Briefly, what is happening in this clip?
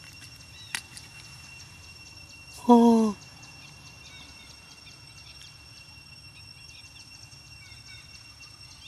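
Steady high ringing and fast fine ticking run in the background.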